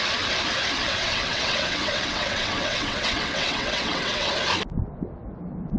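Ice auger boring a hole through lake ice: a steady, even noise that cuts off abruptly about four and a half seconds in, followed by wind buffeting the microphone.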